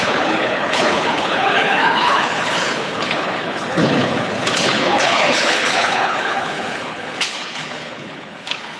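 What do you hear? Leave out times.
Indistinct chatter and shouts from spectators at an ice hockey rink, with scattered sharp thuds and bangs of the puck, sticks and players hitting the boards and glass.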